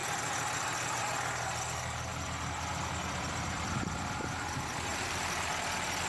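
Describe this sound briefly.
Turbo diesel engine of a 1995 International 4700 truck, an International DT466 7.6-litre inline-six, running steadily, mostly at idle.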